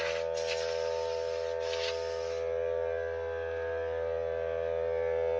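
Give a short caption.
A steady machine hum made up of several held tones.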